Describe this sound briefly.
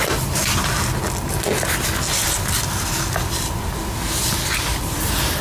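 Paper stickers being peeled off their backing sheets and pressed onto notebook pages.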